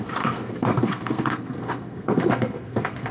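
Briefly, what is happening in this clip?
Hands handling a trading-card box and its foil-wrapped packs: scattered taps, knocks and rustling of cardboard and wrappers.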